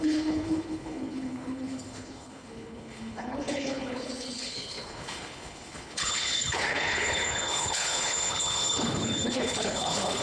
Litvínov, Česká republika - hallway voices
more infos in czech:
Česko, European Union, 26 May 2013, 17:04